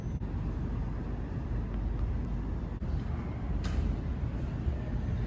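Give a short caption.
Steady low rumble of background noise, broken by abrupt changes where clips are cut together.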